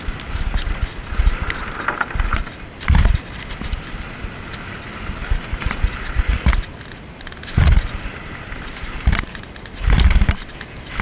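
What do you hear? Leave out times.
Mountain bike riding fast down a dirt trail, heard from a camera on the rider.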